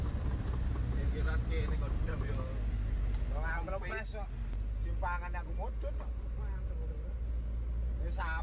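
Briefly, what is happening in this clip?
Steady low rumble of a Mitsubishi Canter-based microbus's engine and road noise, heard from inside the cabin while the bus is under way.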